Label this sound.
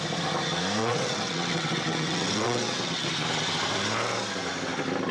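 car engine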